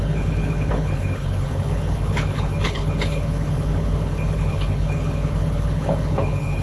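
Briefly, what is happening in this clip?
Volvo EC18D mini excavator's diesel engine running steadily under load, with a hydraulic whine that shifts as the boom, arm and tracks are worked. Short high beeps sound on and off throughout, and there are a few clunks.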